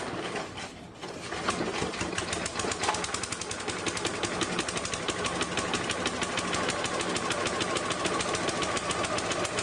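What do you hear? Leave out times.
A Mountfield Emperor petrol lawnmower engine, not run for years, pull-started.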